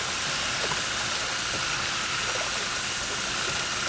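A drill-driven paint/drywall mixer paddle running steadily in a tank of liquid fertilizer concentrate. A constant motor whine sits over the churning of the liquid as iron is mixed in.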